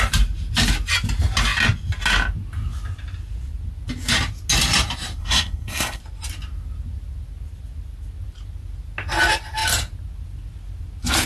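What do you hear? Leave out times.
Hard plastic model-kit parts being handled on a cutting mat: scattered taps and scrapes as pieces are picked up, slid and set down. They come in clusters.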